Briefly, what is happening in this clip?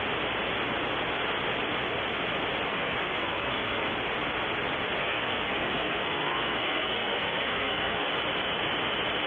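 Steady hiss of static from the camera's audio, with a faint thin high whine.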